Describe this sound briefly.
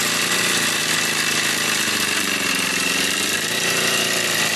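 Motorcycle engine running just off idle, its revs rising and falling gently and slowly.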